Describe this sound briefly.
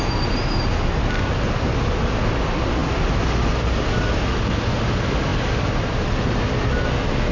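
Steady rumble of rail and road traffic, with a passing train fading into general traffic noise.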